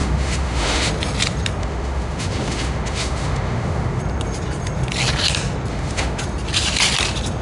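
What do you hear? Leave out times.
Handling noise of blue painter's tape being pulled off the roll, torn and pressed across mitered MDF panels as they are folded up into a cube.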